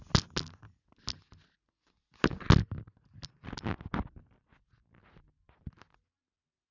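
Handling noise: knocks, scrapes and rustles as the phone camera and plastic Lego toys are moved about and set down on a wooden floor, in uneven clusters that stop suddenly a little after five and a half seconds in.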